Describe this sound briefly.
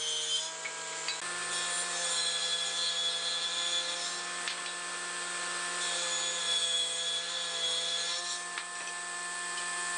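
Circular saw blade of a combination woodworking machine running, ripping a thick wooden plank lengthwise over several passes. A higher whine rises during each cut and drops back between them.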